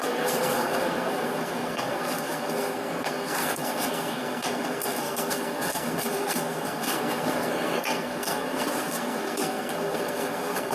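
A knife scraping and tapping against the sides of a baking dish as a baked sponge cake is loosened from the mould: scattered light clicks, with two sharper knocks about seven and a half and nine seconds in. A faint steady hum runs underneath.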